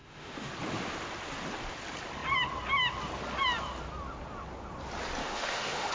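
Steady wash of sea and wind, with a gull giving three short, falling calls midway through.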